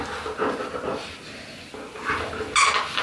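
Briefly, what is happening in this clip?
Golden retriever excitedly chewing and mouthing a plush toy: irregular bursts of noise.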